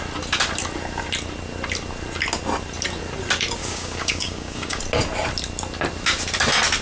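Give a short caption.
A person chewing and crunching cookies close to the microphone, faint, with scattered crisp clicks and a few louder spells of crunching.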